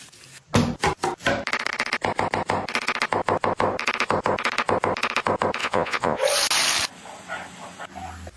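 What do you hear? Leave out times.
Kitchen sounds cut together. First a wooden spatula scrapes and clinks through whole spices in a steel pan.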